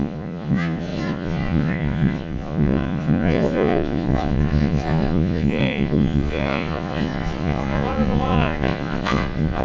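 Indistinct voices of players and spectators chattering at a softball game over a steady low hum, with a few short sharp knocks; the loudest knock comes near the end.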